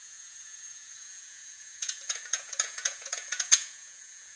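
A quick run of about a dozen light clicks and knocks from a rolling pin working a puri on a wooden board, starting about two seconds in, with the last knock the loudest. A faint steady hiss lies under it.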